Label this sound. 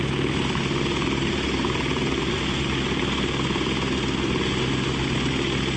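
helicopter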